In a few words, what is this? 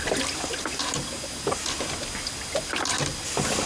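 knocks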